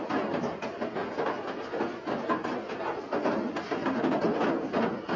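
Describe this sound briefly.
Rain pattering as a dense, steady stream of small irregular taps and clicks.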